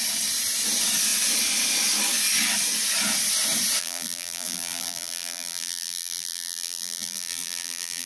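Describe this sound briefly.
Compressed-air spray gun hissing steadily as it blasts diesel fuel into a tractor's steering-box housing to wash it out.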